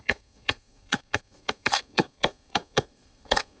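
Stylus tip clicking on a tablet's glass screen during handwriting: a quick, irregular run of sharp clicks, about three or four a second.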